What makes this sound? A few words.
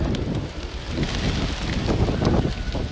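pigeon flock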